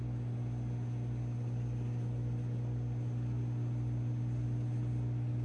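Hommer 700-watt, 20-litre microwave oven running a one-minute heating cycle: a steady low hum that does not change.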